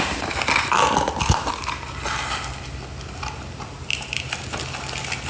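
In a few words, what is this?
plastic pouch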